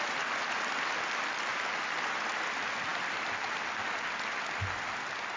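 Large seated audience applauding steadily, the clapping easing off slightly toward the end.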